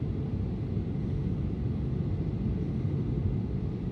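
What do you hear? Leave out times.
Steady low rumble of jet airliner cabin noise during the approach, engines and airflow heard from a passenger's seat.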